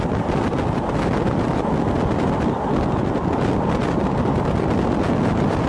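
Strong wind buffeting the microphone, a loud, steady rushing noise. These are the tornado's inflow winds.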